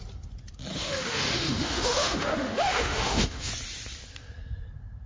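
A tent door zipper being pulled open, starting about a second in and running for about two and a half seconds.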